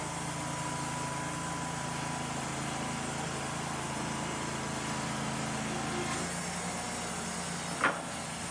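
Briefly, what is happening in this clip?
Homemade band sawmill running steadily, its gas engine held at high throttle while the band blade cuts through a walnut log, with a steady whine above the engine.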